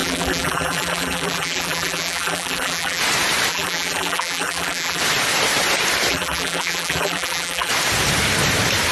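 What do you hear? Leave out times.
Heavy rain falling steadily.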